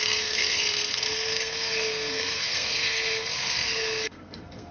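Handheld electric angle grinder grinding into a curved metal pipe: a loud, steady motor whine under a harsh metal-grinding hiss, which cuts off suddenly about four seconds in.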